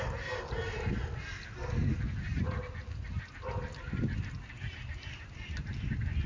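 Poultry honking over and over, heard over a loud low rumble.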